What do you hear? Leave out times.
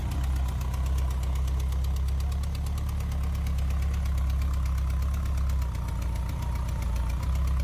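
1973 VW Super Beetle's air-cooled flat-four engine idling steadily with its belt-driven air-conditioning compressor running.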